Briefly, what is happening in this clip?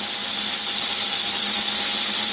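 Lathe running at about 800 rpm with a carbide-insert turning tool cutting a brass component, chips flying. The cut runs over the part's hexagon flats, which is what makes the interrupted cutting noise. The steady machine sound shifts in tone a few times as the cut changes.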